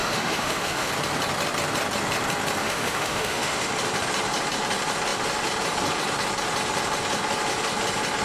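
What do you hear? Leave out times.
Wilesco D141 toy steam engine running, its line shafting, belts and tin workman figures clattering in a dense, fast, steady mechanical rattle that sounds like a small workshop.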